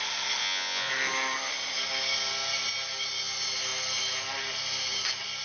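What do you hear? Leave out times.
Small hand-held rotary power tool running steadily, cutting a hole into the model locomotive's chassis where the maker left none; its whine sags and recovers several times as the bit bites.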